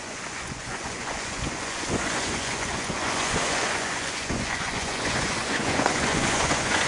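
Steady rushing noise of skiing downhill: wind buffeting the microphone over the hiss and scrape of skis sliding on snow, with a few faint ticks, getting somewhat louder in the second half.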